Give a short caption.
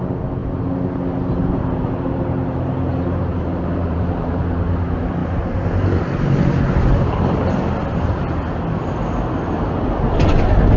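Road traffic: engines of vehicles driving past on the road, a steady hum and tyre hiss.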